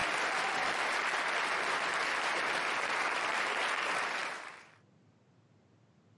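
Applause, a dense even clatter of clapping that fades out about four seconds in, leaving only faint room tone.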